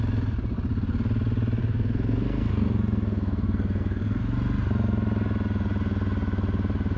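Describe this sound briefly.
ATV engine running as the quad rides along a dirt forest trail. The engine note shifts a couple of times with the throttle.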